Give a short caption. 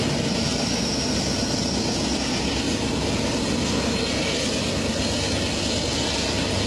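Several diesel freight locomotives at the head of a long container train running together, a loud steady engine drone with heavy noise that barely changes.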